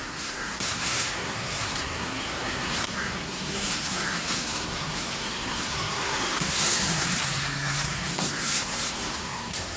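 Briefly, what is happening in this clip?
Plastic bags rustling and crinkling as they are handled, over steady road traffic.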